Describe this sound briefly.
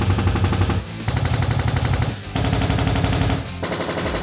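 Sony ZA1100ES receiver's auto-calibration test signal.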